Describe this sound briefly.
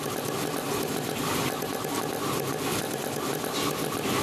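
A 12-colour soft PVC dispensing machine running as its needle dispensing heads work across the moulds: a steady mechanical noise with a fast, regular pulsing throughout.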